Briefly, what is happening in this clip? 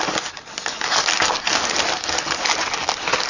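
Tissue paper packing crinkling and rustling as it is handled and pulled out of a cardboard box.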